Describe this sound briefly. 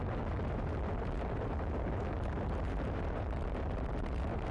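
Wind rushing over a handlebar-mounted action camera's microphone at racing speed: a loud, steady low rumble and hiss with no letup.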